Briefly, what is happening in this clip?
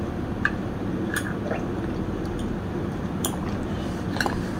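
A child chewing food.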